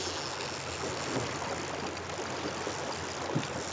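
Small river flowing and rippling around an anchored kayak, a steady watery hiss, with a couple of faint knocks.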